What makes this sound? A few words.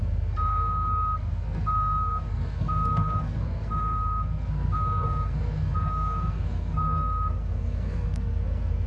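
excavator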